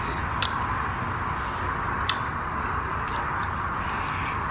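Steady background hiss with two sharp clicks, about half a second and two seconds in.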